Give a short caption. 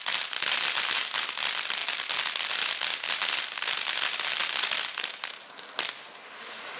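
Dominator Helix spinning fountain firework spraying with a dense, steady crackle.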